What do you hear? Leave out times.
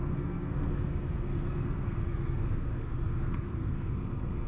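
DAF truck's diesel engine running as the lorry rolls slowly forward, heard from inside the cab as a steady low rumble.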